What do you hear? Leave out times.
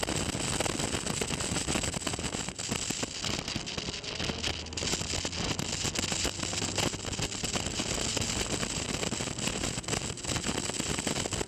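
Caterham Seven racing car's four-cylinder engine running hard under racing load, heard from an onboard camera mounted on the car, mixed with wind and road noise.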